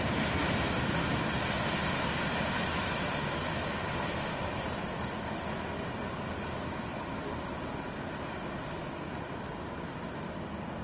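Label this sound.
freight train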